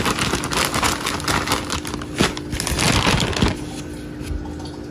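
Plastic zipper bag crinkling and rustling as a piece of whiting is shaken inside it with dry fish-fry batter to coat it. The shaking stops about two-thirds of the way through.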